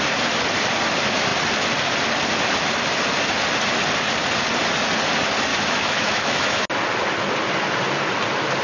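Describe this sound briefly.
Mountain stream water rushing and splashing over rocks in a small cascade, a steady even rush.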